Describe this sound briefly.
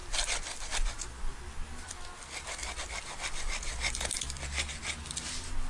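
A large fixed-blade knife shaving thin curls off a dry wooden stick, carving kindling: groups of short, quick scraping strokes with pauses between them.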